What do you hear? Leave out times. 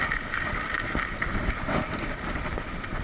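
Mountain bike ridden over a bumpy dirt trail: irregular small rattles and knocks from the bike over the ground, with wind rumbling on the microphone under a steady high hiss.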